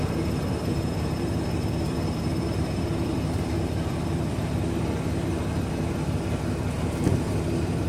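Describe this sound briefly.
Semi-truck diesel engine idling steadily, heard from inside the cab, with an even hum.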